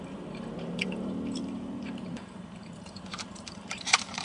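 A woman chewing a mouthful of poke with her mouth closed, giving a long hummed "mmm" of about two seconds. Near the end come a few sharp clicks of the fork against the plastic takeout container.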